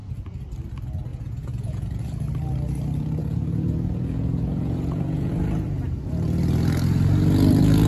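A motor vehicle accelerating past on the road. Its engine note climbs in pitch and grows louder, peaks about seven and a half seconds in, then fades quickly.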